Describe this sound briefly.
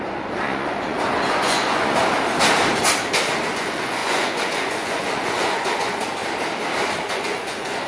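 A New York City Subway Kawasaki R143 train entering the station.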